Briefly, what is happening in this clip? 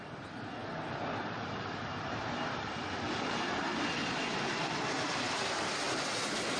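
Airliner turbine engines running loud.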